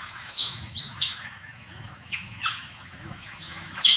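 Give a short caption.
Newborn macaque crying: short high-pitched squeals that come in irregular clusters throughout, over a faint steady high hiss.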